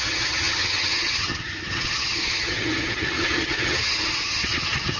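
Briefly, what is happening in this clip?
Motorcycle riding at road speed: steady wind rush over the bike-mounted camera, with the Kawasaki Versys 1000's inline-four engine droning underneath.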